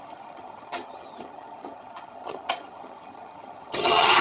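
Micronics Caslon 700W power supply fan running with a steady whir, fast for the light load it is under, with a few light clicks as a screwdriver is worked into its grille. About four seconds in comes a loud, brief scraping clatter as the screwdriver catches the spinning blades, and the whir drops away as the fan stops.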